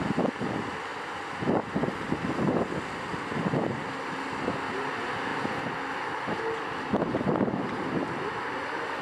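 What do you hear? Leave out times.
Doosan DX 235LC-5 crawler excavator's DL06P diesel engine running steadily with a constant hum.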